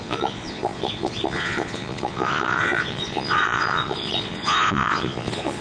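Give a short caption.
Domestic hens clucking.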